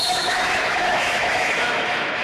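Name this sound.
whistle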